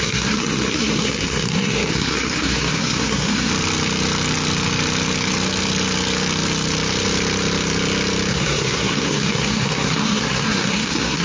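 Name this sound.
tractor engine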